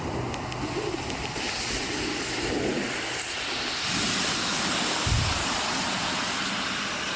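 A steady rushing noise, like wind or surf, with low rumbling underneath and no voice.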